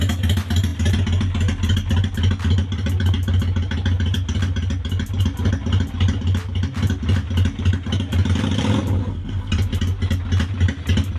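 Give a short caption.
Suzuki Steed 400's V-twin engine running at idle with an even throb.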